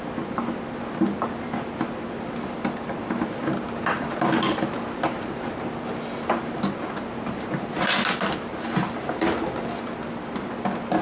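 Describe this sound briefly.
Irregular clicks and taps of a small screwdriver and plastic laptop case parts being handled during disassembly, with a few louder clacks over a faint steady hum.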